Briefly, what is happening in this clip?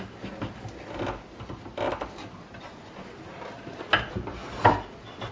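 Wooden plywood router-carriage parts and a plunge router being handled and fitted together on a workbench: scattered knocks, taps and clatter of wood.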